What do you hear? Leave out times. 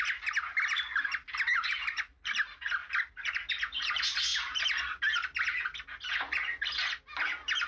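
Cockatiels chattering and squawking in a dense, unbroken stream of short calls and whistles. These are breeding-season mating calls.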